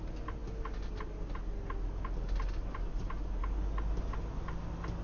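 Turn-signal clicker ticking evenly, about four ticks a second, over the low steady rumble of the semi truck's diesel engine inside the cab.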